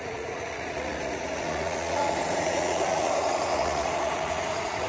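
HO scale model diesel locomotives running past close by: a steady mechanical rumble of motors and wheels on the rails, with a diesel engine sound. It grows louder from about one and a half seconds in, peaks as the locomotives pass, then eases off.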